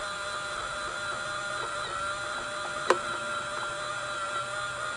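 Electric motor of a DIY automatic fish and chicken feeder running with a steady whine as it feeds whole chicken corn through the 25 mm feeder. A single sharp click about three seconds in and a few light ticks near the end.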